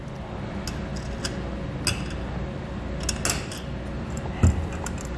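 Light metallic clicks and clinks of a steel bolt, washers and nut being fitted by hand through a steel ladder-rack clamp bracket, scattered over a steady low hum.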